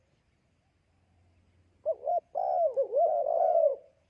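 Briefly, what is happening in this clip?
Spotted dove calls: soft, low coos in phrases.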